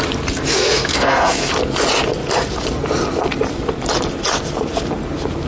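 Close-miked eating sounds from cooked sheep's head meat: wet chewing, sucking and squishing, with a few sharp lip smacks.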